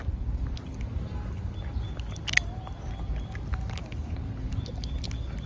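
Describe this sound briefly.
Small clicks and taps of a plastic jelly cup as a macaque licks and sucks at it.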